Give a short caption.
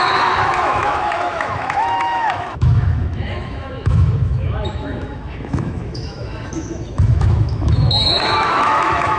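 Volleyball game sounds in a gymnasium: a string of sharp smacks and thuds as the ball is hit and strikes the hardwood floor, echoing in the large hall. Players' voices call out in several stretches between the hits.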